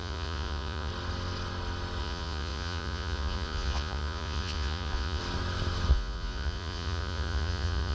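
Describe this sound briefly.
Motorboat engine running under way, with wind rumbling on the microphone.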